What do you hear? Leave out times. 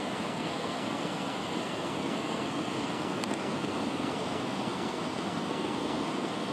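Niagara Falls: the steady, even rushing of a great volume of falling water.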